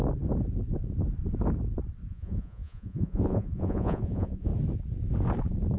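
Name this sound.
wind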